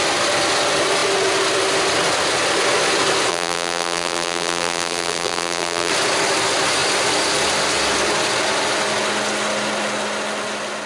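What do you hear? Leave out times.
Fortschritt self-propelled forage harvester working in standing oats, its engine and chopper running steadily.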